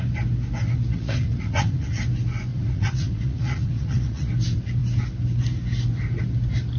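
Pen writing on paper: faint, irregular scratching strokes of the tip on the sheet, over a low steady hum.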